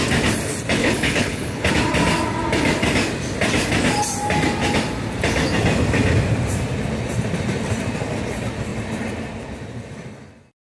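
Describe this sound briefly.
Freight train of covered goods wagons rolling past at speed, wheels clattering steadily over the rail joints, with a couple of brief wheel squeals.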